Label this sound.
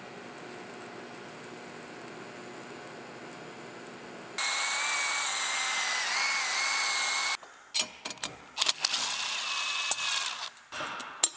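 TIG welder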